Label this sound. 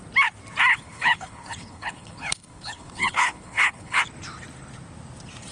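puppy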